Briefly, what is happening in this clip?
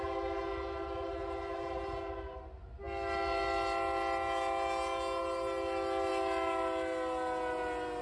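Union Pacific diesel locomotive's multi-chime air horn sounding the grade-crossing signal: long, long, short, long.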